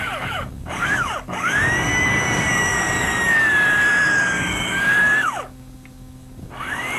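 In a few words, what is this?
power drill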